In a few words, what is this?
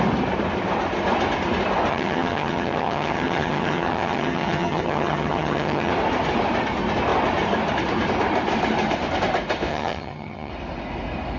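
passenger train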